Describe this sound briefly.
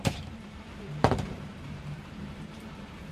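Sharp plastic clicks and knocks from a small plastic tripod's legs being handled and folded.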